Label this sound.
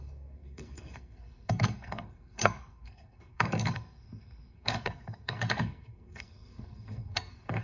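spark plug wrench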